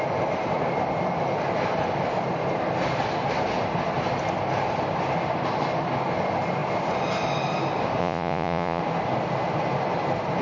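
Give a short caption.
SEPTA Broad Street Line subway train running through a tunnel, heard from inside the car: a steady, loud rumble of wheels on rail with a faint high whine.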